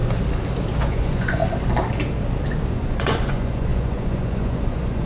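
Light clicks and taps of a paintbrush against a watercolour paint tray and being set down, with one sharper tap a little past three seconds in, over a steady low hum.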